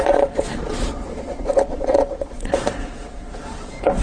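Flat-blade screwdriver scraping and clicking against the metal case of an engine control unit as it is worked in to pry the glued-down cover loose from its sealant. The sound is faint, a scattered run of small scrapes and ticks.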